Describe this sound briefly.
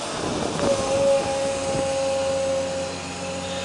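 Excavator's diesel engine and hydraulics running steadily while it digs, with a constant whine over the engine drone. The whine briefly drops and climbs again late on.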